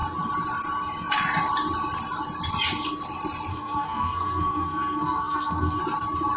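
Batter-coated potato bondas deep-frying in hot oil in a kadai: steady sizzling and bubbling, with a few light clinks of a steel slotted spoon turning them, around one and two and a half seconds in.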